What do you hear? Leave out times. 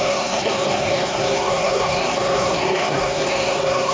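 Random orbital sander running steadily against a wooden leg, a constant whine with a high hiss on top.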